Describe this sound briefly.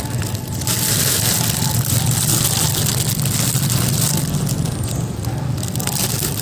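Long-tailed macaque biting and chewing crusty bread close to the microphone: dense crunching and crackling.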